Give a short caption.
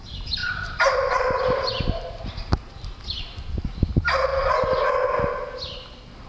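Small dogs at play: a drawn-out dog cry.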